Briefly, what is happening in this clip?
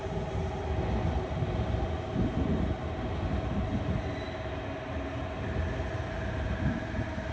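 JR Kyushu 813-series electric multiple-unit train approaching the platform.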